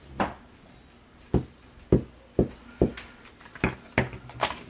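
Short, irregular taps and knocks, about nine in all, as paper pieces and a glue stick are handled and pressed down by hand on a craft cutting mat.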